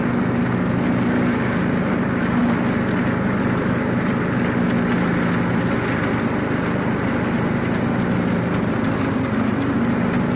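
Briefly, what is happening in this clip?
Lawn mower engine running steadily while bagging leaves.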